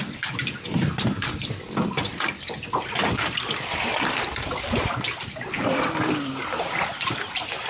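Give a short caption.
Water dripping and splashing off a fishing net as it is hauled hand over hand into a small metal boat, with many small ticks and knocks from the net and hull.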